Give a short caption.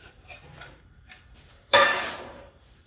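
Hammer striking a steel sheet-metal piece clamped in a bench vise, folding a lip over the jaw to form an end cap. Light handling clicks come first.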